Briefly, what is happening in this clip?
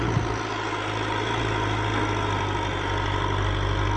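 Kubota M6040SU tractor's four-cylinder diesel engine running steadily under load as its front blade pushes a heap of mud.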